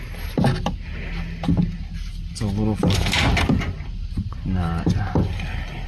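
A few sharp knocks on wooden framing, one about half a second in and a quick pair about three seconds in, with low mumbled speech between them.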